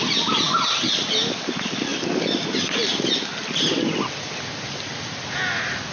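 Birds calling, with crows cawing around it, and a single sharp click about two and a half seconds in.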